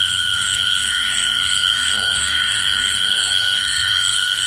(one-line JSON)
{"title": "Koforidua, Ghana - Bonya Amphibians", "date": "2021-08-22 20:15:00", "description": "Variations of amphibian acoustic phenomena documented in Ghana. Specific species will be identified and documented off and onsite. Acoustic Ecologists are invited to join in this research.\n*This soundscape will keep memory of the place since biodiversity is rapidly diminishing due to human settlements.\nRecording format: Binaural.\nDate: 22.08.2021.\nTime: Between 8 and 9pm.\nRecording gear: Soundman OKM II with XLR Adapter into ZOOM F4.", "latitude": "6.07", "longitude": "-0.24", "altitude": "176", "timezone": "Africa/Accra"}